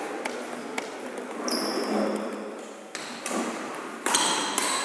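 Badminton shoes squeaking on a wooden court floor, with a few sharp racquet hits on the shuttlecock, the hits closer together near the end.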